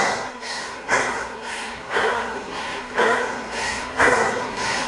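A cyclist breathing hard just after an all-out sprint: heavy, rasping breaths about once a second as she recovers.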